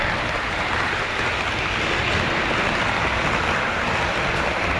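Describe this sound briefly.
HO-scale model train running on KATO Unitrack, heard close up from a camera riding on the train: steady wheel-on-rail rolling noise.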